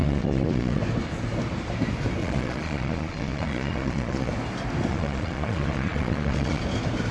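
Two-bay covered hopper cars of a slow freight train rolling past, a steady rumble of steel wheels on rail, with a brief louder clank near the end.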